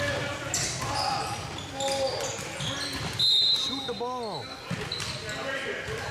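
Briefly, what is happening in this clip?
Basketball game in a large echoing gym: balls bouncing, sneakers squeaking and players and spectators shouting.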